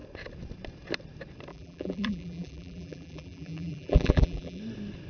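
Handling noise from a handheld camera being jostled: scattered sharp clicks, then a brief cluster of loud thumps about four seconds in, over a steady hiss.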